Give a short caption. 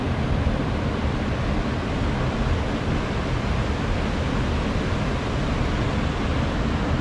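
Steady rushing of a small waterfall pouring over a rock ledge, together with the creek running over rocks below it.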